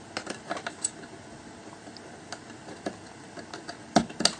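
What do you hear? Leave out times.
Hard plastic cover being fitted over the neck of a monitor stand: scattered small plastic taps and clicks.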